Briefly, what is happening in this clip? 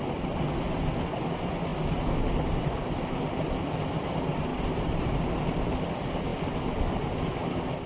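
Small waterfall on a rocky stream pouring into a pool: a steady rush of water.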